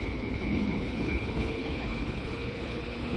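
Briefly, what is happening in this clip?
Seibu New 2000 series electric train accelerating, heard on board.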